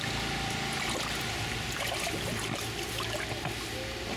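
Shallow water in an inflatable kiddie pool splashing and sloshing around a wading toddler's feet, with scattered small splashes and a couple of sharper ones in the second half.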